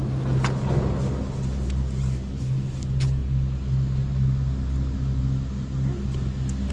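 Steady low mechanical hum of the gondola cable car's machinery running, with a few faint clicks.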